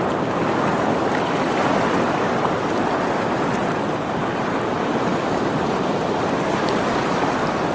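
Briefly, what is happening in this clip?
Ocean surf breaking on a stony shore.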